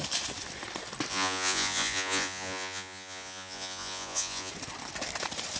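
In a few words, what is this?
footsteps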